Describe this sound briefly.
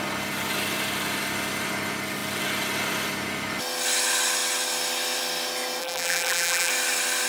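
A small wood lathe runs with a steady hum while a skew chisel shaves a spinning walnut pencil blank in repeated scraping passes.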